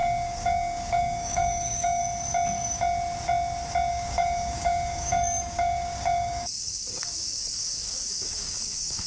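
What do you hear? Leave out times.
Cicadas droning as a steady high hiss throughout.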